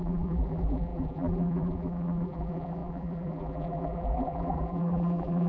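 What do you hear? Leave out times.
Honda Civic Type R FK8's 2.0-litre turbocharged four-cylinder heard inside the cabin, pulling hard under acceleration.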